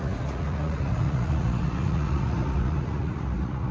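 Steady low rumble of city street traffic, with no single event standing out.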